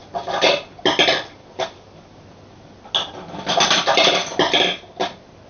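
Hard plastic marble-run toy pieces and balls clattering. There are two bursts of quick clicks and rattles, a short one about a second in and a longer one from about three to five seconds in, with single clicks between and after.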